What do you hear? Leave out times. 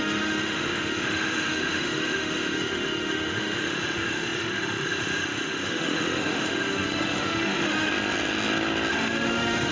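Dirt bike engine under way, its pitch rising and falling as it is revved and shifted.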